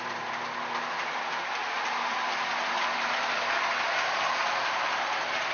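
Modern Marx tinplate toy trains running on three-rail track: a steady whirring and rattling from the motors and metal wheels on the rails, growing a little louder about one and a half seconds in.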